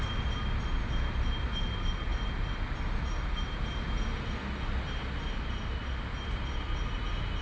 Holy Trinity Cathedral, Shanghai - Sitting in the park
Traffic Sound, Bell sounds, Riding a bicycle bell sounds are everywhere to pick up messages can be recovered, Binaural recording, Zoom H6+ Soundman OKM II
Shanghai, China, 25 November, 15:43